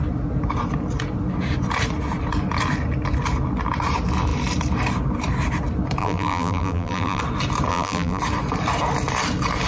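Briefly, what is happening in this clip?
Fingers picking and scraping at the top flap of a cardboard cornstarch box, an irregular run of short scratches and clicks as the box is worked open.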